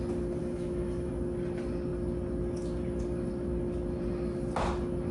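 Steady hum of a kitchen appliance, with faint ticks as seasoning is shaken over fish and one sharp knock a little after four and a half seconds in.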